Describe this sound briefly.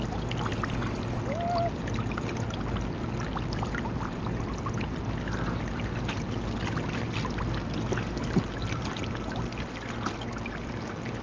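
Water from a garden hose trickling and spraying steadily into an inflatable kiddie splash pool.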